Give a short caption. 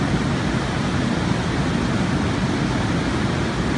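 Steady rushing of a small stream's flowing water.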